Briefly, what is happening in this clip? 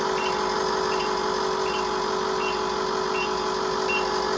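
A truck's engine idling steadily in the cab.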